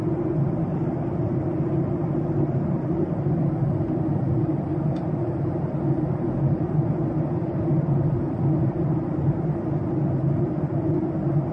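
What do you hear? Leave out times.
Steady, unchanging cabin drone of a Boeing 737-800 in flight: the noise of its CFM56-7B turbofans and the airflow over the fuselage, heard from a passenger seat as a deep hum.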